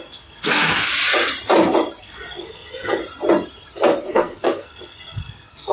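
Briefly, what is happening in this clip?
Pneumatic wrench on an air hose, run in bursts on the bolts of the front differential.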